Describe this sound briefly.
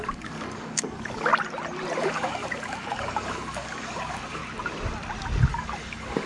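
Water lapping and trickling against a small boat's hull.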